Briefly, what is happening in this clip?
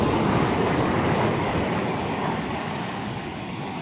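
Ocean surf breaking on a sandy beach.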